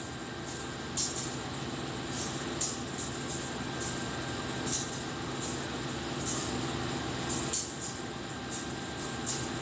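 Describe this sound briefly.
A GE CC 203 diesel-electric locomotive idling steadily at a standstill, its V8 diesel engine giving a low hum.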